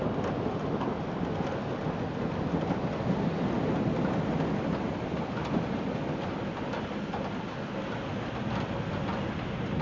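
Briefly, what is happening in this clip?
Rain falling steadily in a thunderstorm.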